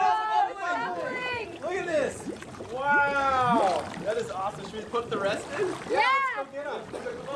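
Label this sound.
dry ice bubbling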